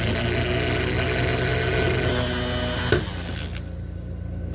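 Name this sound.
electric motor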